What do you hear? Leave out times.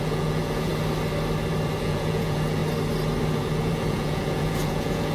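Heavy-equipment diesel engine running at a steady speed with a constant hum and no revving.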